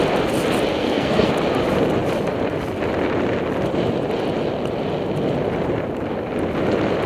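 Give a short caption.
Rushing wind on a goggle-mounted camera's microphone, with Vectorglide Butterknife skis hissing through deep powder on a downhill run.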